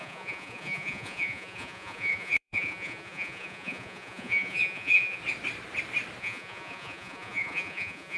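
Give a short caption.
Ducklings and a chick peeping: short, high chirps repeated over and over in irregular clusters, over a steady background hiss.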